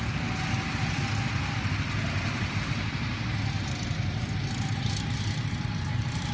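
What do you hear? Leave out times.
Small go-kart engines running on the track, a steady drone whose pitch slowly rises and falls.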